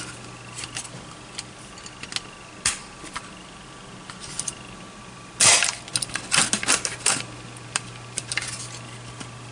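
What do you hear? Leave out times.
Soviet Zorki 4 rangefinder's focal-plane shutter being worked by hand.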